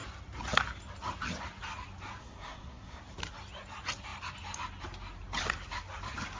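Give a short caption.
Two dogs playing with a balloon: faint yips and panting with scattered short sharp taps.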